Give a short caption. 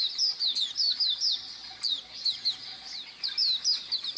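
A cage full of white-eyes (pleci) chirping busily.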